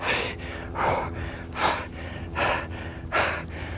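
A man breathing hard from exertion: five sharp, evenly spaced breaths, about one every 0.8 seconds, during a set of weighted lunges with twists.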